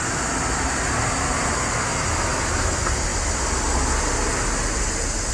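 Steady low outdoor background rumble on a phone microphone, with a few faint ticks near the end.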